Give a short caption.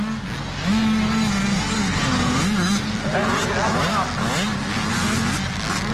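Motocross dirt bike engines revving, their pitch wavering up and down, over a steady low hum.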